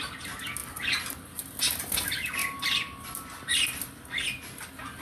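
Budgerigars chirping and chattering in many short calls, with light clicks of beaks pecking at seed and a brief flutter of wings.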